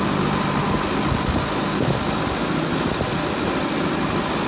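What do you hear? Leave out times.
JCB 3DX backhoe loader's diesel engine running steadily under load while the backhoe arm digs.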